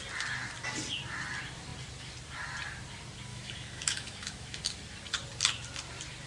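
Hand-eating sounds of rice and prawn curry: chewing, lip smacks and several sharp mouth clicks in the second half, over a steady low hum. A few short bird calls sound in the first half.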